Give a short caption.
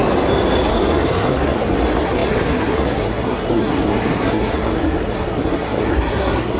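New York City subway train (R142A cars on the 6) rolling into an underground station and slowing to a stop, with a steady rumble of wheels on rail that gradually fades.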